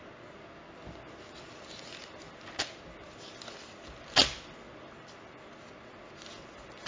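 Handling sounds at a desk: soft rustling and three sharp clicks or knocks, the loudest about midway, the last near the end.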